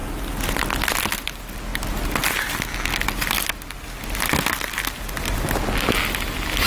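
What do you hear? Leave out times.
Boots stepping on thin ice over frozen leaf litter: irregular sharp cracks and crinkling as the ice breaks underfoot.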